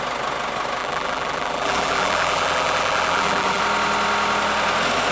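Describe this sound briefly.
Case 3.9-litre four-cylinder diesel engine of a 2000 Case 580 Super L II backhoe running, its note changing pitch several times as the engine speed shifts.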